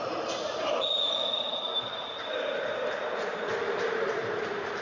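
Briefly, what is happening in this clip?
Basketball game sound in a large arena: a ball dribbling on a hardwood court under steady crowd voices and chanting.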